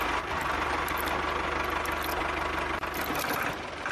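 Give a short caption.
Tractor engine running steadily with a low, even chug.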